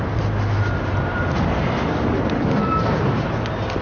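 Street traffic: a steady noise of passing vehicles, swelling briefly about two and a half seconds in as one goes by.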